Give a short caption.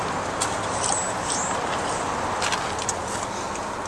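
A 2005 Toyota Corolla S engine idling, heard from inside the cabin as a steady, even rush.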